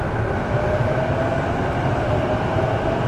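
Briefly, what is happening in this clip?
Inside the car of a Sotetsu 12000 series electric train with Mitsubishi IGBT-VVVF inverters: a steady low hum of the car's equipment while it stands at the platform.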